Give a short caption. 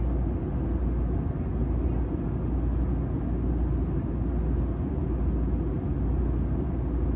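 Steady cabin noise inside a Boeing 757-300 in flight: an even rush of engine and airflow noise, strongest in the deep low end, unchanging throughout.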